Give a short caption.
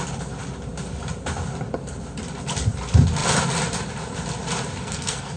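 Scattered light clicks and handling noises.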